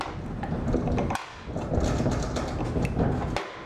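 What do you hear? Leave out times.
Needle-nose pliers clicking and tapping against a motorcycle carburettor bank as a small choke-plunger screw is worked loose, a handful of sharp metallic clicks over steady background noise.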